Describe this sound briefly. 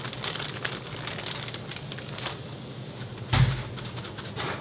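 Thin plastic bag crinkling and rustling as a raw pork loin is handled out of it.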